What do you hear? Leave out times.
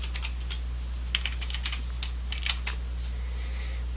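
Computer keyboard keys clicking as a password is typed.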